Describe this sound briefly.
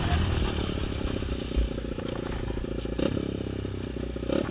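Small engine of an off-road vehicle riding a rutted dirt track.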